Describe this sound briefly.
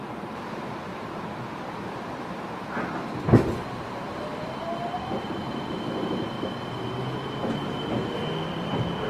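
Fukuoka City Subway 1000N-series electric train pulling away.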